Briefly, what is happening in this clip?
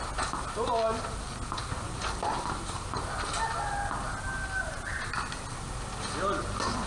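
Distant voices over a steady outdoor background hiss.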